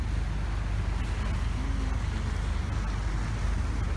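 Inflatable motorboat running under way: a steady low engine rumble with wind buffeting the microphone and water rushing past the hull.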